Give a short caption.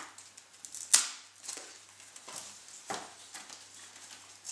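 Foamboard and depron model-airplane parts being handled and pressed into place: irregular light taps, clicks and rustles, with a few sharper knocks.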